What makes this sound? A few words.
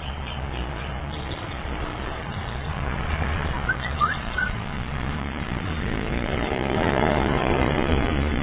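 birds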